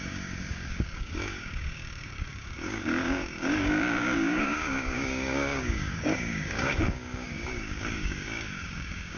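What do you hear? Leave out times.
Kawasaki motocross bike's engine revving up and falling away again and again through gear changes, with a couple of brief throttle-offs, heard close up with wind rush on the microphone.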